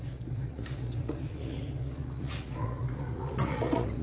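A spoon spreading thick cream over a chocolate layer in a glass dish: a few faint, soft squishing and scraping strokes over a low steady hum.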